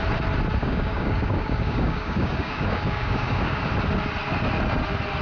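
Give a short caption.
Mountain bike ridden over rough, stony ground, heard from a bike- or rider-mounted action camera: the steady noise of tyres and rattling bike.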